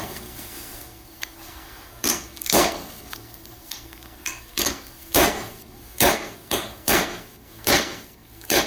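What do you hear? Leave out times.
A 3-pound hammer striking a hardened-steel punch held against a steel bike-lock body: dozens of sharp metal-on-metal blows, each ringing briefly. The punch is being driven in beside the shackle to force the lock open.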